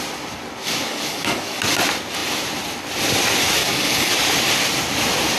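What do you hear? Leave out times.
Several sharp taps and clicks on a plate as chopped tomato and shallot are dropped onto flaked grilled fish.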